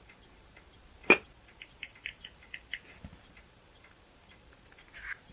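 Small handling noises from a battery protection board, 18650 cells and steel tweezers: one sharp click about a second in, then a run of light ticks, and a short rustle near the end.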